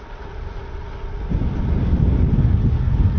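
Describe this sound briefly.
Wind buffeting the microphone of a camera riding on a moving bicycle.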